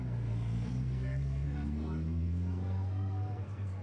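Deep, steady engine rumble of a motor vehicle in the street, loud and continuous, with a crowd's voices calling and chattering over it.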